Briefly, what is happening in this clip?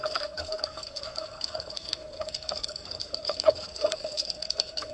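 Underwater ambience: a steady watery hiss dotted all through with sharp clicks and crackles.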